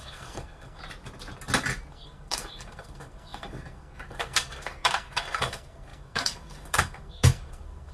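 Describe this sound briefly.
Sheet-steel desktop PC case being stripped by hand: irregular metallic clicks, clinks and knocks as a screwdriver, screws, cables and drive cages are worked loose.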